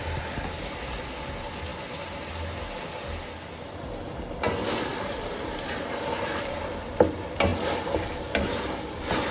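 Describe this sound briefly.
Beef mince sizzling as it fries in olive oil in a stainless steel pot.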